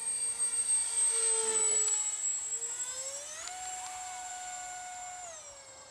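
Twin 50 mm ten-blade electric ducted fans on a radio-controlled model Boeing 737 give a high whine, loudest in the first two seconds as the model passes close. About three and a half seconds in, they spool up to a higher pitch for a climb, hold there, and ease back down near the end.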